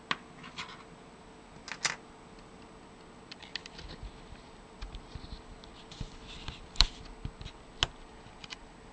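Scattered light clicks and knocks of small parts being handled while the power supply board of a thermoelectric wine cooler is taken loose, the sharpest click about seven seconds in.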